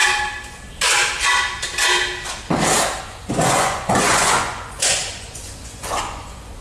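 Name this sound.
trowel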